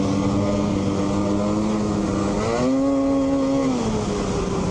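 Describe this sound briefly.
Two-stroke snowmobile engine running under way, a steady drone whose pitch rises and falls with the throttle.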